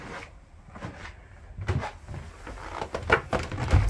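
Knocks and clunks of a yacht's cabin panels being handled to get at the engine compartment, scattered at first and clustered about three seconds in, with a heavier low thump near the end.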